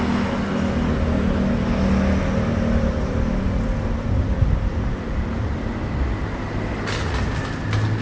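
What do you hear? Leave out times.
City street traffic.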